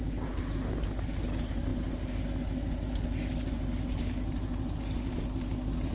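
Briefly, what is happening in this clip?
A 1947 Bombardier snowmobile's engine idling steadily.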